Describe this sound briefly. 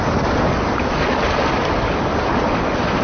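Ocean surf.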